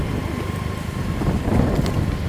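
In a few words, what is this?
scooter engine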